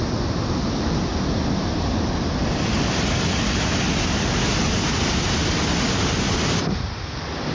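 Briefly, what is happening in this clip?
Creek in flood: steady, loud rushing of whitewater rapids.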